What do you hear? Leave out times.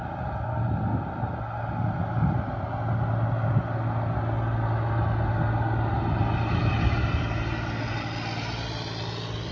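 Turbocharged tractor engine running steadily under load while pulling a disc harrow through tilled soil.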